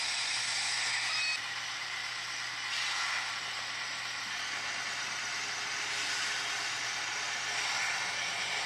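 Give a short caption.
Model railway work vehicles, a motorized track crane and a tamping machine, running along the track with a steady mechanical running noise over a low hum.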